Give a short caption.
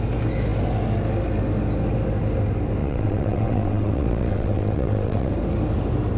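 Boat engine running steadily under load, towing a shrimp trawl, with a low hum and water rushing along the hull of a 1988 25-foot Parker.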